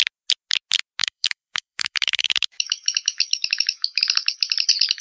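Recorded swiftlet call, the lure sound played to draw swiftlets into a nesting house. It starts as sharp, evenly spaced chirps about four a second, then turns into a fast, high chattering twitter about three seconds in.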